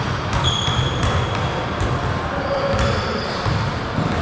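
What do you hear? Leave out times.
Basketball game in a gym: a ball bouncing on the hardwood court with repeated thumps, and many short, high sneaker squeaks.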